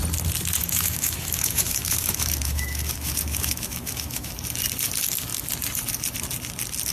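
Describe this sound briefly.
Sphynx kittens chewing and tearing at raw meat: a patchy run of small wet clicks and crackles.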